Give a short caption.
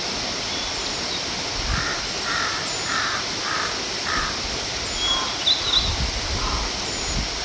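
Crows cawing in runs of three to five short, harsh caws.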